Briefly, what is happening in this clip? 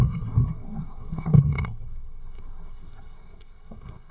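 Water slapping and splashing against a plastic kayak hull under way on a shallow river.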